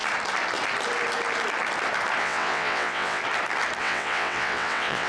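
Audience applauding steadily, a dense sustained clapping that greets a newly introduced speaker.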